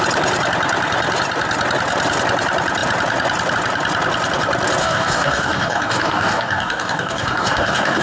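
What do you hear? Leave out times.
Two-wheel walking tractor's single-cylinder diesel engine running steadily under load with a fast, even chug as its rotary tiller works through wet paddy mud.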